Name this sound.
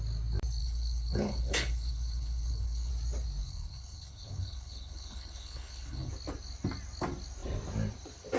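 insects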